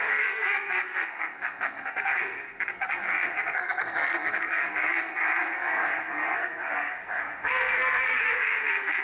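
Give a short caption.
Hand-held duck call blown in a competition calling routine, imitating live ducks: a near-continuous run of loud, rapid quacks and chatter.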